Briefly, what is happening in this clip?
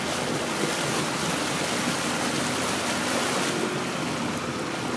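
Water rushing and lapping against the hull of a moving felucca, with wind noise and a faint, steady engine hum underneath.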